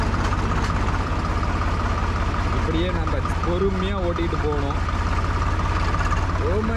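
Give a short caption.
Farm tractor's diesel engine running steadily as the tractor moves slowly along a dirt track.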